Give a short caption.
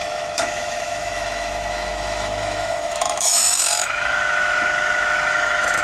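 Woodland Mills bandsaw blade sharpener running with a steady motor hum.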